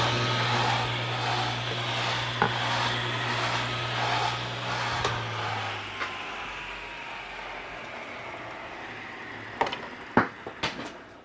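Table saw running free after a rip cut, then switched off: the motor's hum and the blade's whir wind down over several seconds, the pitch falling. A few sharp knocks follow near the end.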